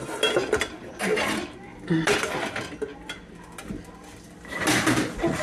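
Metal cookware clanking as a frying pan is handled and set as a lid on a stainless steel pot of unpopped popcorn kernels: a few separate knocks, the loudest about five seconds in.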